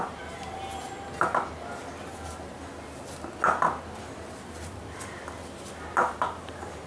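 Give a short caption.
Ceramic bowl clinking and knocking as flour and egg are worked together by hand in it.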